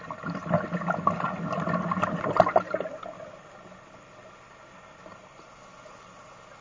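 Underwater bubbling and gurgling for about three seconds, then a faint steady hiss.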